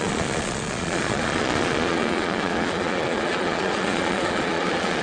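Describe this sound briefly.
Container freight train hauled by an electric locomotive passing close by at speed: a steady rumble of wagon wheels on the rails.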